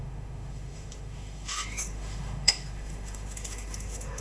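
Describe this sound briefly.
A metal fork beating an egg into milk in a small ceramic bowl. A few single clicks come first.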